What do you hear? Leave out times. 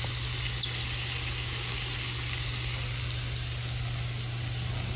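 Food sizzling on a hot grill pan, a steady frying hiss.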